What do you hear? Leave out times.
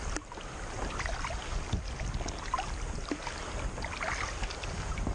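Sea kayak under paddle.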